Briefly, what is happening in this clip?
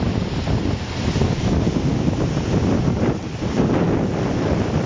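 Whitewater river rapids rushing steadily.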